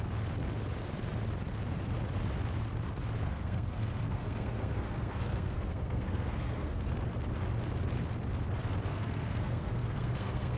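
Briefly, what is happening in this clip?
Harley-Davidson Road King's V-twin engine running steadily at road speed, under heavy wind rush on the microphone.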